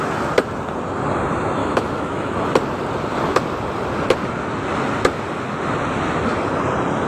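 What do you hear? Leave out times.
Rushing river water, a steady loud noise.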